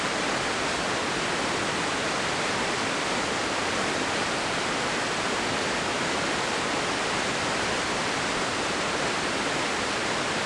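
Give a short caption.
Crystal River rushing steadily over rocks: an even hiss of fast-moving water that does not change or break.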